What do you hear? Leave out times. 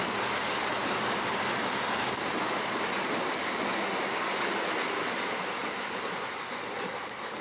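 Talgo trainhotel coaches hauled by a Renfe 334 diesel locomotive running past, with a steady rumble of wheels on rail.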